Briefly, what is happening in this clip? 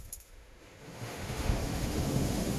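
Small surf breaking and washing up a shingle beach.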